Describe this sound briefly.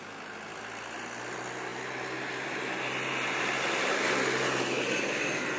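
A road vehicle passing on the street.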